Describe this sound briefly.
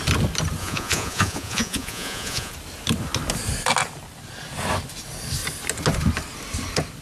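Irregular small clicks and taps of a Torx driver and screws on the steering column's ignition switch housing as the screws are backed out.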